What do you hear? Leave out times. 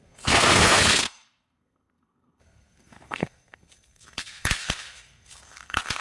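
Snapper bang snaps going off under a shoe sole on asphalt.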